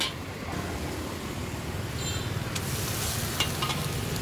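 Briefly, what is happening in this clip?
A metal spatula scraping and clanking against a steel wok as greens and wide flat rice noodles are stir-fried and sizzle in the hot oil.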